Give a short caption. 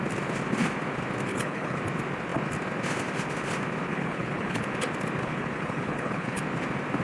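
Irregular sharp metallic clicks from a ratchet wrench turning the cylinder head bolts through a further 90-degree tightening stage, over a steady hiss.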